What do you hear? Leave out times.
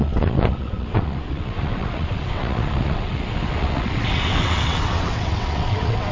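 Wind buffeting the microphone of a camera riding on a moving bicycle, a steady rushing rumble heaviest in the low range.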